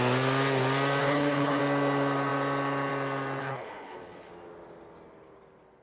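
Small two-stroke scooter engine revving up and holding a steady high-revving note. About four seconds in the pitch drops and the sound fades away as the scooter rides off.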